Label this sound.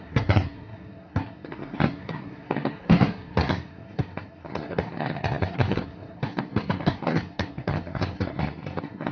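fireworks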